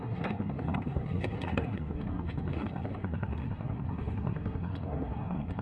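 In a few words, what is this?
boat engine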